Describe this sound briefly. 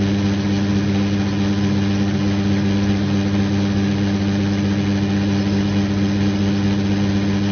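A few light clicks.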